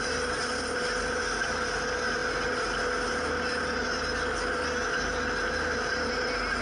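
Zetor 7340 tractor's four-cylinder turbo diesel running at a steady speed on the road, heard from inside the cab with a steady whine over the engine noise.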